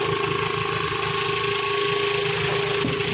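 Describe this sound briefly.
A small engine aboard an outrigger fishing boat running steadily, a constant hum over an even rushing noise.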